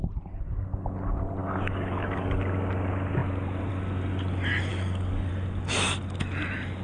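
Muffled water sloshing and gurgling around a camera in the lake just after a wakeboarder's fall, over a steady low hum. One sharp splash comes about five and a half seconds in.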